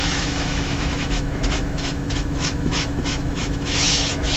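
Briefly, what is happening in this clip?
A paint brush swishing acrylic paint onto the edges of an MDF board.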